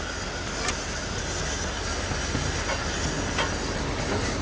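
Loud, steady hissing crackle of arc cutting on steel, with a few sharp clicks scattered through it.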